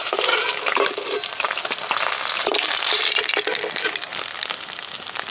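Rohu fish pieces frying in hot oil in a wok: a steady sizzle with dense crackling, dying away toward the end.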